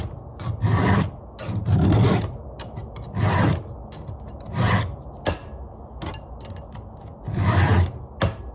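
Round chainsaw file rasping by hand across the cutters of a full-chisel skip chain on a Husqvarna bar: about six separate strokes at uneven spacing, with two sharp metallic clicks in the second half.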